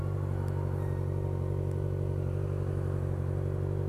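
Kawasaki Ninja 1000's inline-four engine running at a steady, even pitch.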